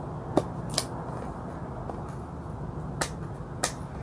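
Four sharp clicks and taps from a small watch box being handled, its lid opened and closed, two close together near the start and two more near the end.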